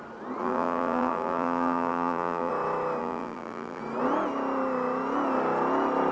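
Trophy truck's engine pulling hard under acceleration, heard from the cab. The revs ease off right at the start and again about three and a half seconds in, and each time climb again.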